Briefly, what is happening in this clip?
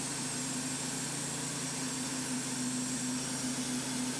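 Wood-Mizer LT35HD band sawmill's engine running steadily at speed, an even hum with no breaks.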